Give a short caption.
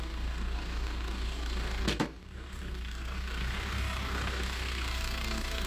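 VW T5 van's engine running steadily.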